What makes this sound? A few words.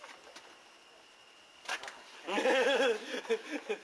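laughter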